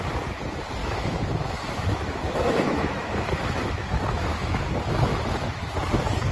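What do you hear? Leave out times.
JR Freight EF66 electric locomotive hauling a freight train past at speed.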